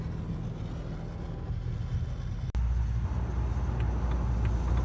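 Road and engine noise inside a car cruising on a motorway: a steady low rumble. It breaks off for an instant a little under two and a half seconds in and comes back deeper and louder.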